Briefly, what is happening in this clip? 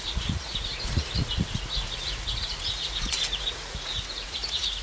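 Outdoor ambience of small birds chirping and twittering in a steady, high-pitched chorus, with a few low thumps now and then.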